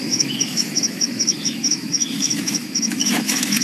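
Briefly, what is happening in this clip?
An insect, cricket-like, chirps in a fast, even, high-pitched pulse over a low steady rumble of noise.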